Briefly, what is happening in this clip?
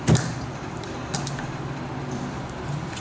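Gloved fist knocking the caps for the gooseneck/fifth-wheel hitch holes into the floor of a pickup bed, seating them with sharp knocks.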